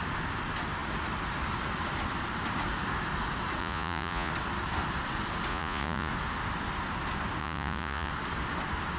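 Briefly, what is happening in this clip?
Light rain falling: a steady hiss with scattered ticks of drops landing close by, over a distant hum of city traffic.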